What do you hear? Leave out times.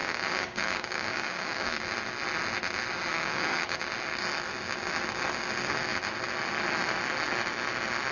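MIG welding arc from a Millermatic 250 laying a bead on steel pipe coupon, a steady crackling sizzle.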